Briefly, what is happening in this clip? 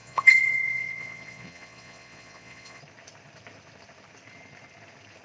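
Chicken parboiling in a wok, a faint steady bubbling.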